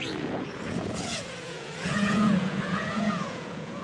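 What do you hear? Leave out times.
Brushless motors and propellers of a 5-inch FPV racing quadcopter whining, their pitch rising and falling constantly with the throttle, over the rush of air, as picked up by a GoPro mounted on the quad.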